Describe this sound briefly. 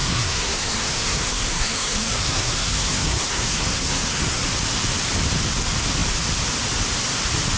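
Steady, loud rush of water from a cascading mountain creek.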